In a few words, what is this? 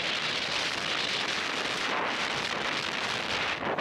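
skiing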